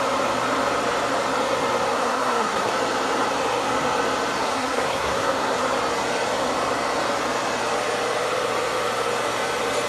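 Handheld hair dryer running steadily, blowing air onto wet acrylic paint to push it across the canvas. A continuous, even whoosh with no change in pitch or level.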